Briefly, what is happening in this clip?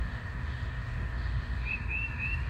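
Birdsong outdoors.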